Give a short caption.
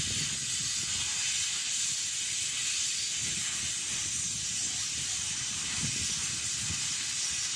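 Oxy-fuel cutting torch cutting through steel plate with a loud, steady hiss.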